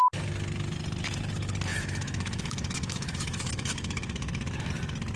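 A short, loud single-pitch censor bleep just after the start, then a steady low engine hum, like a motor idling, with scattered light clicks.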